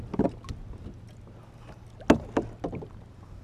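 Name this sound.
kayak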